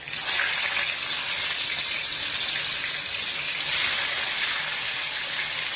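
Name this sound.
frying fish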